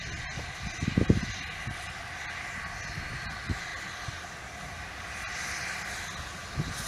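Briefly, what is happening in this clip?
Distant narrow-gauge steam locomotive working a train, heard as a steady hiss and rumble, with irregular low rumbles rising and falling over it.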